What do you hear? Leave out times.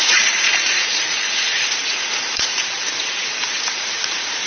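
Steady high-pitched insect chorus from the marsh, with a few sharp clicks.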